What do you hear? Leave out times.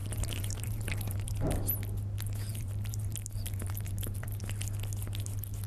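Persian cat eating close to the microphone: continual irregular chewing and crunching clicks, over a steady low hum.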